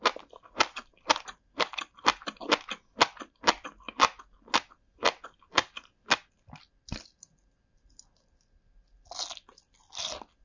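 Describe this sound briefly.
Close-miked chewing of salted herring roe (kazunoko) and flying fish roe.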